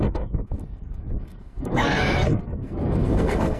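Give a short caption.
Wind rushing and buffeting over an onboard microphone as a Slingshot reverse-bungee ride flings its riders about.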